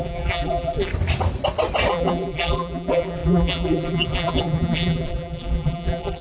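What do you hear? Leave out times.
Young wild chickens clucking softly on and off while they peck rice grains, mixed with short sharp taps of their beaks pecking.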